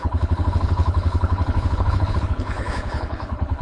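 Royal Enfield Himalayan's air-cooled 411 cc single-cylinder engine idling, with a steady, rapid, even pulse of exhaust beats.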